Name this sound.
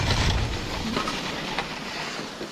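skis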